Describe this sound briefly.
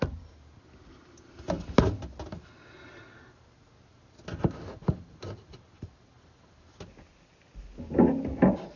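Irregular small clicks, taps and scraping as a metal M.2 standoff is unscrewed from a PC motherboard and parts are handled inside the case.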